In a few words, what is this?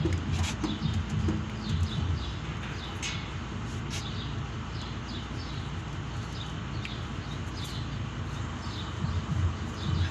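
bird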